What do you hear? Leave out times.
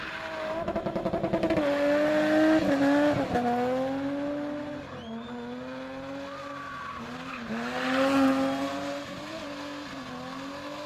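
BMW E30 spinning in tight circles, its engine held at high revs that rise and dip continually while the rear tyres spin and squeal on the tarmac.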